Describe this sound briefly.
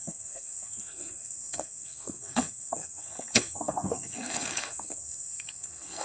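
Steady high-pitched insect drone, with scattered knocks and thuds as a long iron spike is jabbed into oil palm fruit bunches on the ground.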